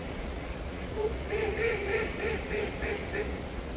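Swans calling faintly: a quick series of about seven short honks, starting about a second in and lasting a couple of seconds.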